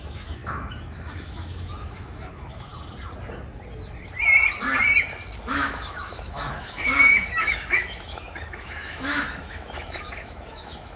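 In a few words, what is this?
fowl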